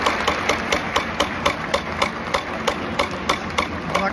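A stadium crowd clapping in unison to a steady fast beat, about four claps a second, as supporters' rhythmic clapping.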